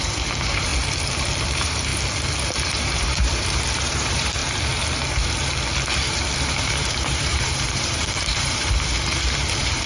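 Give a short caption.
Whole prawns frying in butter and garlic in a pan: a steady sizzle with small crackles scattered through it.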